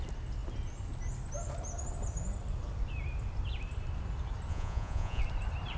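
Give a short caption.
Wild birds calling: several short, repeated chirping phrases.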